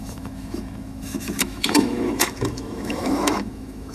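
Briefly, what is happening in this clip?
Refrigerator door ice dispenser being worked by hand.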